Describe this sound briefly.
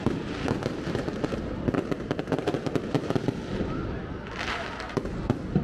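Fireworks going off: a dense, irregular run of sharp cracks and pops over a steady low rumble.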